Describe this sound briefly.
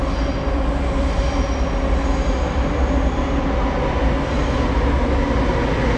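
A train running.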